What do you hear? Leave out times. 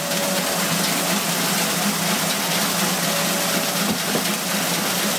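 Truck mixer discharging wet concrete down its chute through the grille into a concrete pump's hopper, a loud, dense pour over diesel engines running.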